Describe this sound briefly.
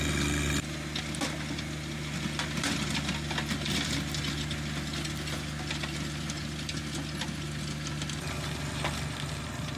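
John Deere 1025R subcompact tractor's three-cylinder diesel engine running steadily under load while it pulls a rear rotary tiller through the garden soil.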